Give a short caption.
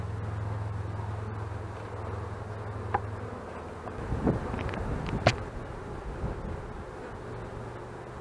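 Honey bee swarm buzzing around an open hive box, with a few sharp knocks and rustles as gloved hands shake clusters of bees off a vine into the box.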